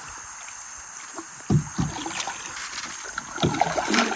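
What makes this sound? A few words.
kayak paddle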